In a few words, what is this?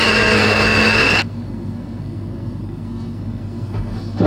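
hand mixer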